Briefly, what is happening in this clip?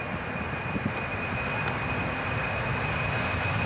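Boeing 747 freighter's four jet engines at take-off power during the take-off roll: a steady high whine over a rumble that grows louder.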